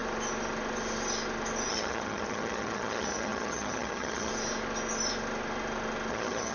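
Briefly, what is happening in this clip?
Osprey calling.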